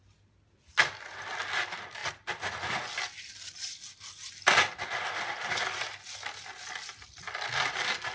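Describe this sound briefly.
Chainmail being scrubbed by hand in a basin of soapy water.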